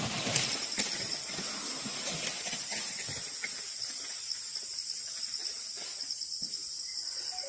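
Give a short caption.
Forest insects droning steadily at a high pitch, broken by two loud bursts.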